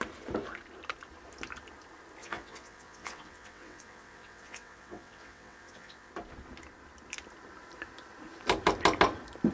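A plastic spoon stirring beans and stock in a stainless steel saucepan: quiet, with faint scrapes and small clicks, then a run of louder clinks and knocks about eight and a half seconds in and again near the end.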